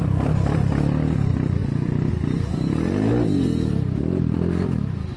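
Motocross dirt bike engines running on the track, their pitch climbing and dropping as the riders work the throttle. About three seconds in, one bike gets loudest as its engine revs up and back down.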